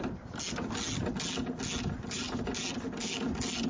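Hand ratchet with a 10mm socket on an extension undoing a window regulator bolt in a car door, its pawl clicking in repeated back-and-forth strokes, about two a second.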